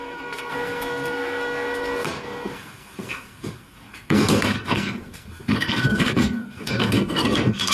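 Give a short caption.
Steel workshop work: several separate scraping bursts like filing or grinding on steel.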